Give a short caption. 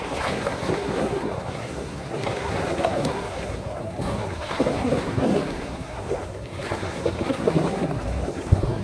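Pool water splashing and sloshing from a swimmer's breaststroke, swelling again with each stroke.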